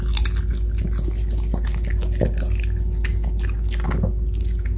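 A small dog chewing and smacking on a bite of prime rib meat: faint, irregular wet clicks, with one sharper click about two and a half seconds in.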